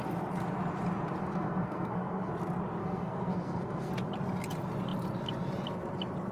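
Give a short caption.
A car's engine and tyres heard from inside the cabin while driving.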